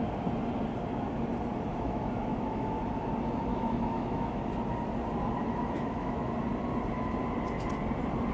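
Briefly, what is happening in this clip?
Cabin noise inside an N700A Shinkansen car running at speed: a steady rumble of wheels on rail with a low hum.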